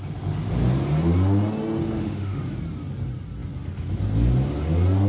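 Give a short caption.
Straight-piped, turbocharged Toyota 2JZ inline-six running at idle.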